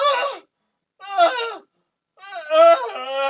Speech > Solo speech
Soldier-In pain agony
Hurt soldier or what ever